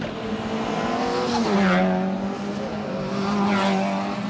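Engine of a sub-1800 cc racing hatchback revving through a cone slalom, its pitch shifting as the driver works the throttle. The engine note swells loud twice, about two and four seconds in.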